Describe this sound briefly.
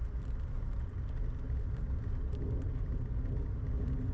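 Steady low rumble of a moving Amtrak passenger train heard from inside the car, with a faint hum of steady tones running under it.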